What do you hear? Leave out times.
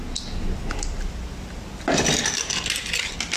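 Metal and plastic parts of a VW Polo exterior door handle and its lock cylinder being handled, giving irregular small clicks and scrapes.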